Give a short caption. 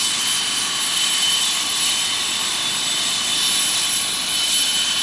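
Eurocopter EC135 air ambulance helicopter running on the ground with its main rotor turning before lift-off: a steady turbine whine with several high tones over the rotor and engine noise, holding level throughout.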